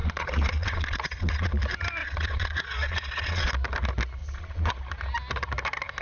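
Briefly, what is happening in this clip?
Wind buffeting the microphone of a camera on a fishing boat, a heavy gusting rumble with frequent knocks. Voices of the people aboard come through underneath.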